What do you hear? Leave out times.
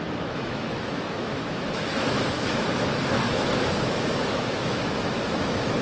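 Ocean surf.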